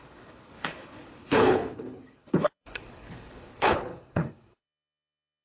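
A small rubber basketball knocking against an over-the-door mini hoop's metal rim and backboard and bouncing, about six sharp knocks with the door rattling; the sound cuts off suddenly near the end.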